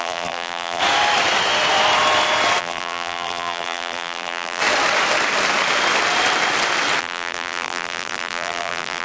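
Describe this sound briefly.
A large audience applauding loudly.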